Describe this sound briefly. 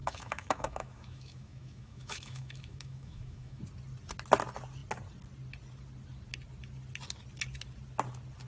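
A knife shaving curls and slices off bars of dry soap.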